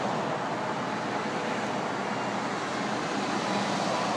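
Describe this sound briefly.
A motorcade of cars passing on the road, including the US presidential Cadillac limousine and its SUV escorts: a steady stream of engine and tyre noise.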